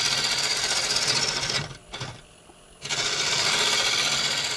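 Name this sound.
wood lathe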